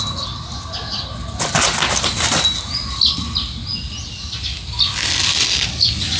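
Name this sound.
cats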